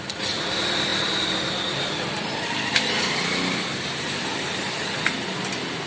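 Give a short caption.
Motor vehicle running steadily.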